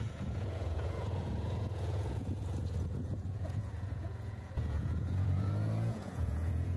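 Honda Bros 160 motorcycle's single-cylinder four-stroke engine running as the bike rides off, getting louder about four and a half seconds in and revving up twice, its pitch rising each time.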